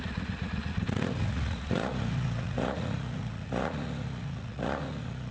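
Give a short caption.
Triumph Bonneville T100's parallel-twin engine with the catalytic converter removed, a U-pipe fitted and BC Sleeper Pro slip-on silencers, loud and revved at a standstill.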